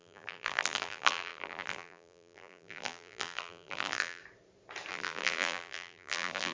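Metallic-foil blind-bag packets crinkling as a hand presses and squeezes them, in several short bursts with brief pauses between.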